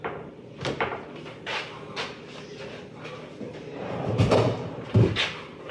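Kitchen handling noises: scattered short knocks and clatters of dishes and cookware being moved about on the counter and stove, the loudest a cluster of thuds about halfway through and another knock near the end.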